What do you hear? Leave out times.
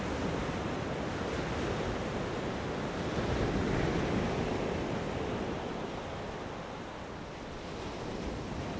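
Ocean surf.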